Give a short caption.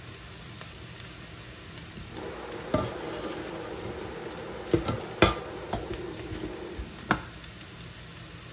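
Onion, garlic and green chili sizzling in a stainless steel frying pan while a metal slotted turner clinks and scrapes against the pan as they are stirred.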